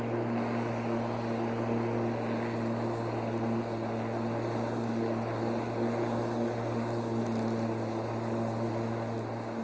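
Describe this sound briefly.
Greenworks G40LM41K2X 40V cordless lawn mower.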